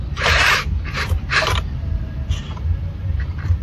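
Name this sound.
scraping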